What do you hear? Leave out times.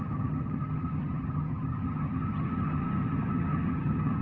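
Jet engine running.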